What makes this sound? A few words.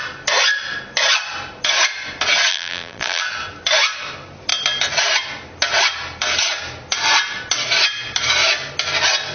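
hand file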